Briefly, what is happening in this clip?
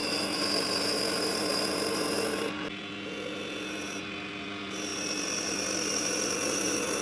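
Proxxon PD 250/E mini metal lathe running with a steady motor hum while a carbide-tipped bent turning tool cuts a brass rod into a cone.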